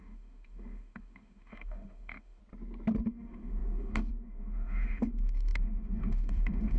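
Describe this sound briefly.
Mountain bike riding down a dirt forest trail, heard from a handlebar-mounted camera.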